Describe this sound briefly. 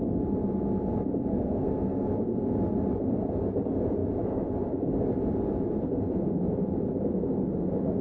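Keihan 9000 series electric train (Toyo GTO-VVVF equipment) running steadily between stations, heard from inside the car: a constant rumble of wheels on rails and running gear with no braking or stop.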